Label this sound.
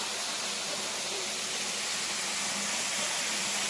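hiss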